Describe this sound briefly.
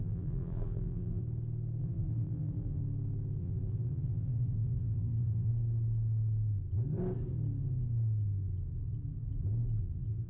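Fifth-generation Camaro V8 with long-tube headers running at full operating temperature, heard from inside the cabin while driving: a steady deep exhaust note at low engine speed that rises briefly in pitch several times. A few short knocks come through as well.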